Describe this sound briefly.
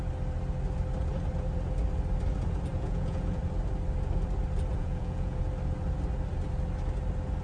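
Sany SY35U mini excavator's diesel engine running steadily, heard from inside the cab: a constant low drone with a steady whine above it.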